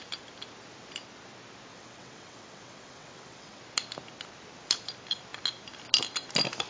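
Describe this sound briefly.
Light clicks and taps of a wooden toy train engine with plastic wheels being turned over in the hands.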